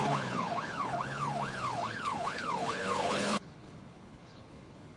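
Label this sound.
siren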